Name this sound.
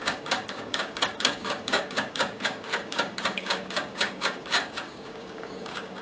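wing nut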